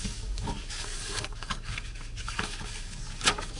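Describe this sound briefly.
A sheet of paper being folded and creased by hand: faint, irregular rustling and crinkling as fingers press the folds flat, with a couple of sharper crackles.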